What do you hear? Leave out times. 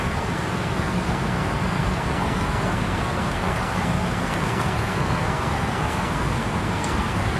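Steady rushing of a fast, shallow river running over its bed.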